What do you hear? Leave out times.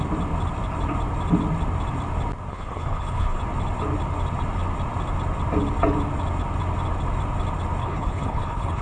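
Steady hiss and hum of a trail camera's microphone with a faint steady whine, broken by a few faint short sounds.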